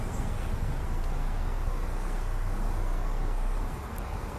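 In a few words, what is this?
car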